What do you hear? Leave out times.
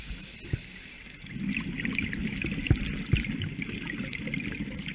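Scuba diver's breathing through a regulator, recorded underwater.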